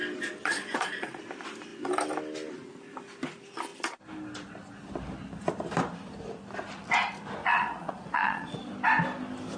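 Light wooden knocks as slats are set down and fitted together on a wooden workbench, then a dog barking repeatedly, about one to two barks a second, through the second half.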